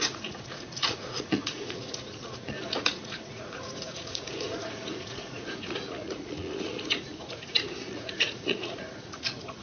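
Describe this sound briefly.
A person chewing and eating shrimp-boil food close to the microphone: quiet mouth and chewing sounds with scattered sharp clicks.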